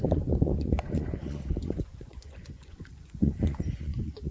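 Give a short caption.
Wind buffeting the microphone.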